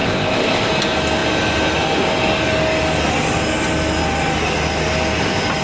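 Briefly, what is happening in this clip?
Cessna Caravan's Pratt & Whitney PT6A turboprop engine and propeller running steadily, heard inside the cabin as a loud, even rush with a steady whine through it.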